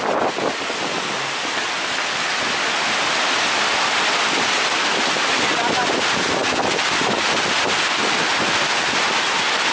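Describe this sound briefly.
Heavy wind-driven rainstorm: rain lashing the thatched roof and bamboo slat floor of an open hut as a loud, steady hiss, with wind buffeting the microphone.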